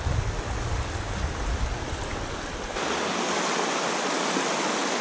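Shallow mountain creek rushing over rocks and cobbles, a steady hiss of running water. A low rumble under it drops out about three seconds in, and the water sound turns brighter.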